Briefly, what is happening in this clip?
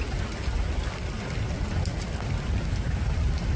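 Steady rain falling on a rooftop, with separate drops ticking sharply here and there over a constant low rumble.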